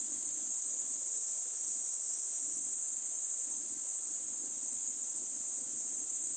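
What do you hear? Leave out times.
Insects in the surrounding forest producing a continuous, high-pitched drone that holds steady and unbroken.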